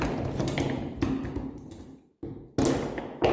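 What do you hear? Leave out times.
Steel pliers and snips dropped one after another onto a plywood workbench, each landing with a clattering knock of metal on wood and on the other tools, with a short ringing tail.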